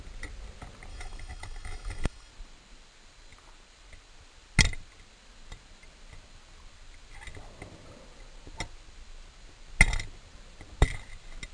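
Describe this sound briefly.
Scuba diving heard underwater: the steady hiss and rumble of breathing through a regulator.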